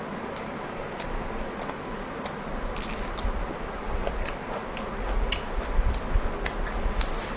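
Close-up eating sounds of a person eating rumali roti and mutton tikia by hand: irregular sharp wet clicks and smacks, a few a second, over a low rumble.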